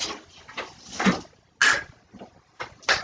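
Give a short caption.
An indistinct voice with no clear words, together with short clicks and crinkles of a plastic water bottle being handled, opened and drunk from.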